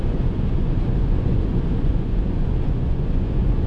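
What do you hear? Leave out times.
Ford Fiesta 1.0 EcoBoost driving steadily at speed: an even, unbroken mix of tyre, wind and engine noise, heavy in the low end.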